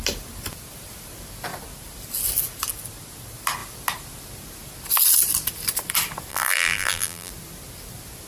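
A small plastic pencil-sharpener case being handled and snapped open: scattered light clicks, then a few louder crinkly, rustling bursts about five and seven seconds in.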